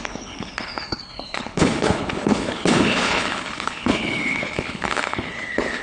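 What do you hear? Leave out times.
Fireworks going off all over a town: a steady run of bangs and bursts at many distances.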